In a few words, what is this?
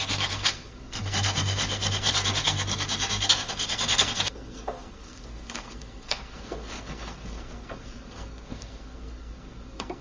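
sandpaper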